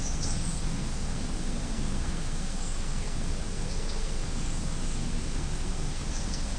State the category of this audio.
Soundscapes > Nature